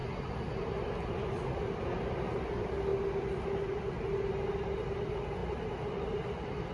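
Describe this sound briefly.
Cabin noise inside a Bombardier Movia C951 metro car running underground: a steady rumble of wheels and running gear.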